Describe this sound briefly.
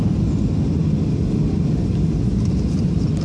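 Steady cabin noise of a Boeing 737 on approach, heard inside the cabin at a window seat over the wing: its CFM56 turbofan engines and the airflow over the airframe with the flaps extended. The noise is low and even throughout, with no rises or breaks.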